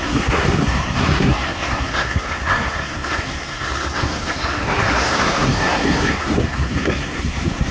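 Skis hissing and scraping over packed snow on a downhill run, in repeated swells as the skis turn, with wind rumbling on the microphone.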